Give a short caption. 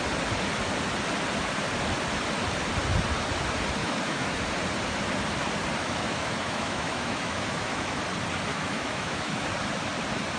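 Mountain stream cascading over rocks in a steady rush of water.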